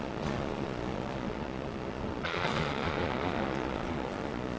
Porto, Francisco de Sá Carneiro Airport, main hall - check-in line
main hall ambience. a line of passengers waiting for their check-in. muttered conversations. a guy cleaning the tops of the check-in stalls, throwing around roof panels.
3 October, 04:40